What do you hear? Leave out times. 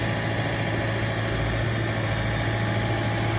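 Mini excavator's diesel engine running steadily with a constant low hum while its arm holds a lifted block of soil.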